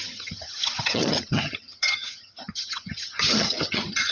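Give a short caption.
A person eating: chewing and smacking on mouthfuls of rice and chili peppers, with a metal spoon clinking and scraping on a ceramic plate. The sounds come as irregular short clicks and wet mouth noises.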